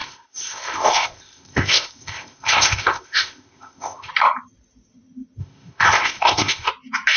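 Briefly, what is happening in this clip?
Kitchen handling noises while bao buns are filled: irregular bursts of rustling and crinkling with a few light knocks of food and utensils being handled.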